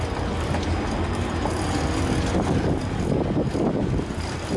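Boat engine running at low speed with a steady low hum, under a rushing of wind and water.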